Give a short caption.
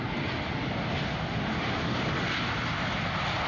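Finnair Airbus A321's twin jet engines at take-off thrust during the take-off roll.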